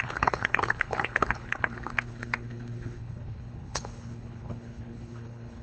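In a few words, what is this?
applause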